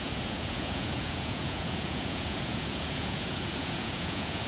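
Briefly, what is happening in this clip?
Ocean surf breaking and waves washing up a sandy beach: a steady rushing hiss that swells slightly now and then.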